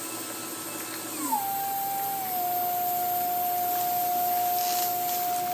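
Stepper motor turning the clay extruder's auger screw, whining at a steady pitch that glides down to a lower steady pitch about a second in as the motor's speed is changed.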